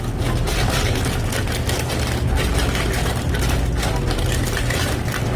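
Tissue paper wrapping rustling and crinkling as it is handled, with many quick crackles.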